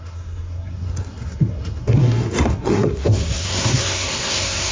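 A few dull knocks, then aluminium foil crinkling as a sheet is pulled off the roll.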